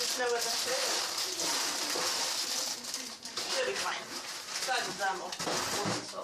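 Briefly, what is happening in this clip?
Indistinct voices talking in a small room, not close to the microphone, with rustling and handling noise as a paper bag is packed.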